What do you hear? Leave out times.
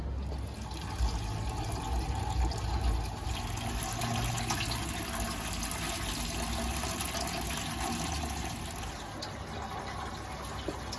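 Water pouring steadily from a garden water-feature spout and splashing into a basin.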